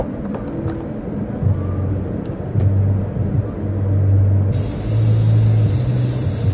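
A steady low machine hum with a few sharp clicks early on, then a steady hiss starts about four and a half seconds in and keeps going.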